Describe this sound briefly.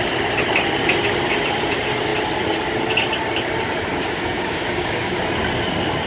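A container freight train passing close by.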